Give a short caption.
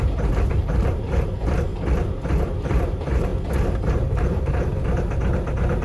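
Diesel engine of an MAN 10.224 truck idling at about 500–600 rpm just after a cold start at −24 °C, with a steady, evenly pulsing clatter.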